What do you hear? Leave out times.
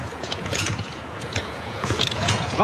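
Scattered metallic knocks and clanks from work on a steel tower structure, over a steady rushing noise.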